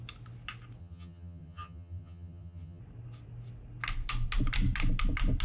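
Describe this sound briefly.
A few scattered light clicks.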